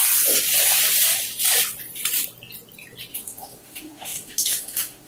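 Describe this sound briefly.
A person eating barbecue close to the microphone.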